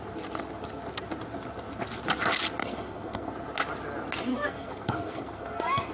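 A soccer ball being kicked and played on asphalt: scattered sharp knocks about a second apart, with a brief scuffing burst a little before the middle.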